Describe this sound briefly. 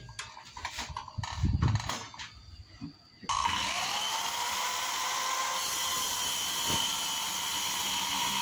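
Handheld JLD electric circular saw ripping a thick wooden board lengthwise.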